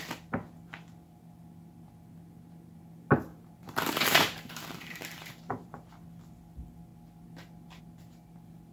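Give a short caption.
Two riffle shuffles of a tarot deck on a tabletop.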